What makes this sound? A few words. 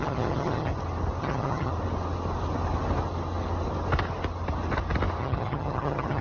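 motorcycle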